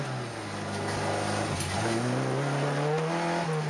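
Rally car engine heard from inside the cabin, revving up and down: the revs fall away about half a second in, climb again from about two seconds in to a peak, then drop off near the end.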